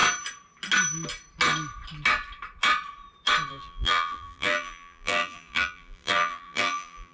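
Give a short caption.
Hammer striking metal at the base of a metal flagpole, each blow ringing.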